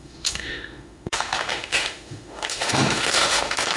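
Plastic instant-noodle packet being handled and crinkled by hand: a couple of sharp clicks, then a busy, crackly rustle that grows denser in the second half.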